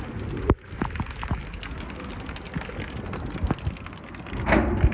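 Heavy rain pouring steadily, with drops striking the rain-soaked phone as sharp irregular taps and clicks; a brief louder rush of noise comes near the end.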